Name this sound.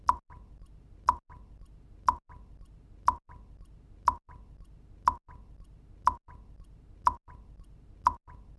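water drop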